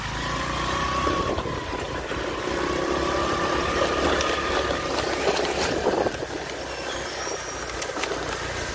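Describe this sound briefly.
Motorbike engine running while riding along a dirt road, its pitch shifting up and down several times with speed, over a steady low rumble.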